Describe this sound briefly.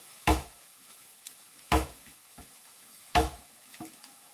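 Axe chopping into a wooden log.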